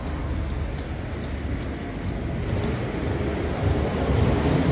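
Fish frying in hot oil: a steady sizzle over a low rumble, growing louder about two and a half to three and a half seconds in.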